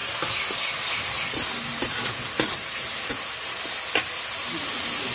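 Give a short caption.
Onion and ginger-garlic paste sizzling steadily in hot mustard oil in a kadai, stirred with a metal slotted spatula that scrapes and clicks against the pan now and then.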